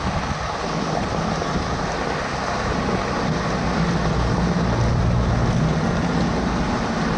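Rainwater rushing and gurgling into a curb drain grate as leaves clogging it are pulled out by hand, with splashing from the hand in the water. The flow swells a little louder around the middle.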